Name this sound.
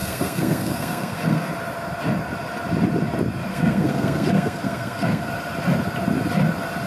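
steam locomotive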